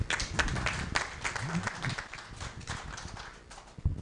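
Audience applauding, the clapping fairly quiet and thinning out toward the end.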